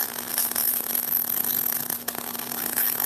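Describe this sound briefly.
Electric arc welding on a steel truck rear axle housing: the welding arc crackles and sizzles steadily and evenly throughout.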